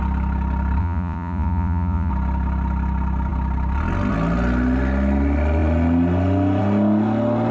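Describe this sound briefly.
Exhaust of a BMW B58 turbocharged inline-six with a catless downpipe and M Performance exhaust, valves closed, running at light throttle with a steady, even drone.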